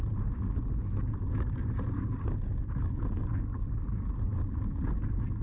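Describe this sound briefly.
Wind rumbling over the microphone of a camera riding on a cyclocross bike across bumpy grass, with faint rattles and ticks from the bike.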